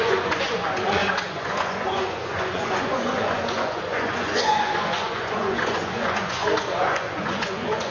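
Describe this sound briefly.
Table tennis balls clicking off bats and tables in quick, irregular ticks from several games being played at once.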